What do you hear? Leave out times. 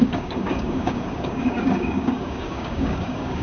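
Narrow-gauge railway train running along the Corris Railway's 2 ft 3 in gauge track: a steady rumble with irregular clicks and knocks of the wheels over the rail joints.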